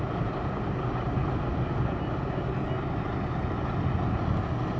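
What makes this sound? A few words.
diesel engine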